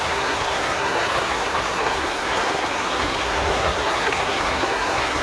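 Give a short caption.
Creek water flowing and splashing over stones: a steady, even rush.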